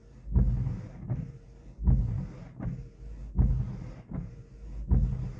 Sound effects > Vehicles
Windscreen wipers heard from inside a car in dry conditions; Repeated mechanical clunking, wipers sliding against glass. Recorded on the Samsung Galaxy Z Flip 3. Minor noise reduction has been applied in Audacity. The car used is a 2006 Mazda 6A.